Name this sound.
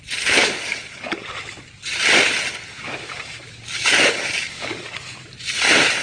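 water splash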